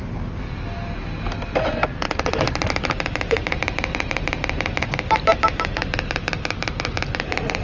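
Compaq Presario CQ60 laptop's built-in speaker clicking rapidly and evenly, starting about two seconds in after a quiet hum. The repairer traces the clicking to a short in the speaker wires.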